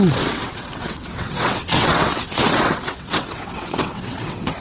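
Plastic garbage bag being opened, a series of crinkling rustles in irregular bursts. A short falling voice sound comes at the very start.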